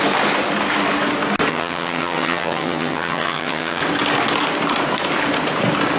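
Office room sound: scattered light taps and clicks, like keyboards and desk work, over a steady low hum.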